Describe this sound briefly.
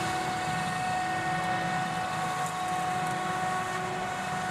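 Claas Jaguar 980 forage harvester running under load while chopping maize: a loud, steady machine noise with a high whine on top.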